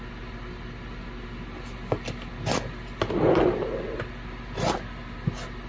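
Quilting tools handled on a cutting mat: after a couple of seconds of quiet, a handful of light clicks and taps from an acrylic ruler and rotary cutter. About three and a half seconds in comes a short scraping rustle as the ruler and fabric pieces are slid across the mat.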